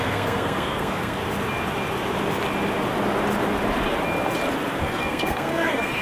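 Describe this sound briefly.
Low, steady hum of a car driving slowly through city traffic, road and engine noise without any sudden events.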